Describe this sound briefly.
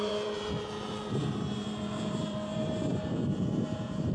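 Radio-controlled model tow plane's propeller engine running at full power while towing a glider aloft.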